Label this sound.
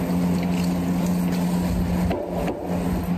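mechanical hum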